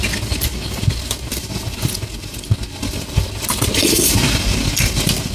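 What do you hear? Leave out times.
Eating sounds: a spoon and fork clinking and scraping on a bowl and plate.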